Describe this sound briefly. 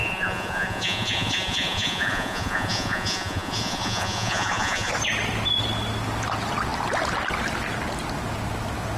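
Songbirds singing at night over water: short clear whistles and quick rapid-note trills, repeated in phrases.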